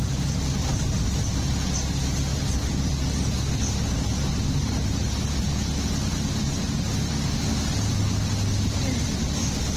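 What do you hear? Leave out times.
Steady road noise inside a moving vehicle driving through heavy rain: a low rumble of engine and tyres on the wet road under a constant hiss of rain and spray.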